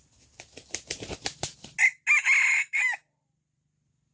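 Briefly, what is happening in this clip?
A rooster beats its wings in a quick run of strokes.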